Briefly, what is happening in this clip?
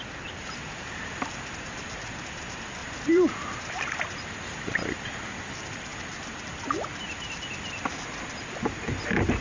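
A sooty grunter being landed beside a kayak.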